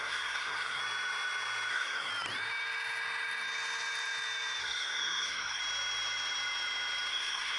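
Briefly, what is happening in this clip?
Handheld power drill with a 3/16-inch bit boring pilot holes through the mower's mounting bar, a steady high whine.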